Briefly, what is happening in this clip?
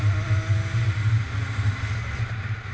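Rotax Max Junior 125 cc two-stroke kart engine heard from on board, revving up on the straights and dropping back into the corners, over and over.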